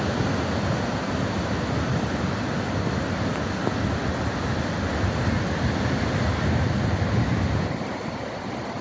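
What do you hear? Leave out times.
Ocean surf breaking and washing up a sandy beach, a steady rushing wash.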